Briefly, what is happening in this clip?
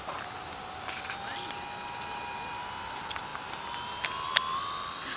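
Electric motor and propeller of a DW Foamies Juka 40-inch foam RC aerobatic plane whining.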